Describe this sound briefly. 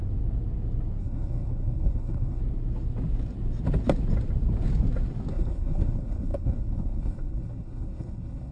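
Car driving slowly up a mountain road, heard from inside the cabin: a steady low engine and tyre rumble with a few light knocks.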